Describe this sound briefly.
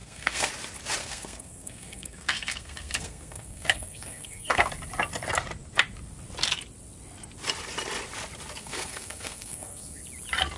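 Split wooden kindling sticks knocking and clattering against each other and on a metal grill grate as a fire is laid, in a string of irregular short knocks and clicks.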